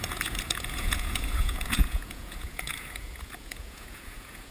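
Dogsled running over soft snow: a low rumble of the runners with wind on the microphone, louder for a moment in the middle, and scattered light clicks. One sharp knock about two seconds in, the loudest sound.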